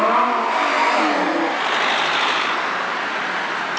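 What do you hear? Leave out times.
Sports car engines accelerating hard along a street.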